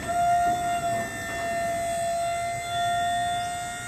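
Hydraulic pump motor of a tilt car-hauler trailer starting up with a quick rising whine, then running at a steady high pitch as it tilts the deck.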